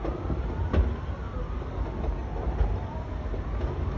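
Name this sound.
siren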